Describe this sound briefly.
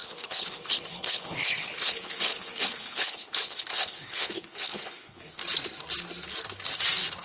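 Hand ratchet with a socket on an extension clicking in quick back-and-forth strokes as it loosens a bolt.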